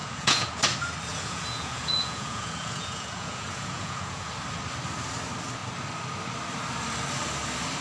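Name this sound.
metal parts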